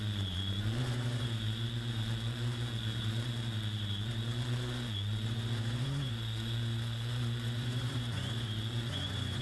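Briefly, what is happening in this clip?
Small electric motor and propeller of a radio-controlled aircraft running right by its onboard camera, with a steady high whine over a hum that rises and falls slightly as the throttle changes.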